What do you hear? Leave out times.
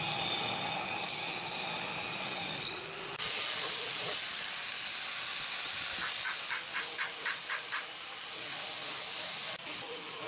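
Electric jigsaw cutting into a wooden board in several separate cuts, its blade running with a steady rasp.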